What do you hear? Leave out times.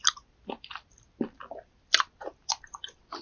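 A person chewing a mouthful of raw whole baby squid: a steady run of short, wet mouth clicks.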